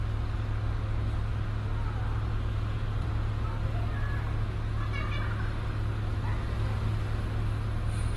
Dongfeng Park, Da'an Dist. - in the Park
Hot weather, in the Park, Traffic noise, the garbage truck